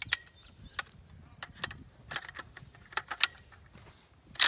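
Metallic clicks and rattles of an integrally suppressed AK-47 being handled, its magazine and action worked, ending in a louder clatter of metal near the end.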